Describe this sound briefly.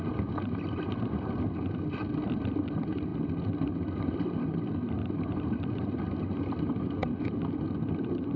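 Mountain bike rolling along a dirt forest singletrack, with steady wind and tyre rumble on a bike-mounted action camera's microphone. A few sharp knocks and rattles come from bumps.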